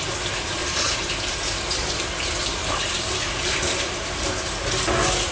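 Gas stove burner running under a frying pan of heating cooking oil, a steady low rush with faint ticks. A single loud knock comes about four and a half seconds in.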